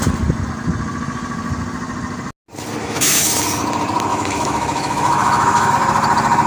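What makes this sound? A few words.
trolleybus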